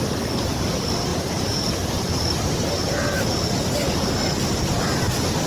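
Countryside ambience: a steady high-pitched insect chirring over a hiss of background noise, with a couple of faint short calls about three seconds in.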